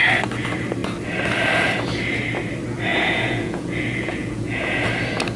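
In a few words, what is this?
breathing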